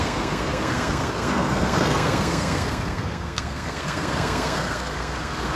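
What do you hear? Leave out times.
Sea surf washing against a rocky seawall, with wind buffeting the microphone.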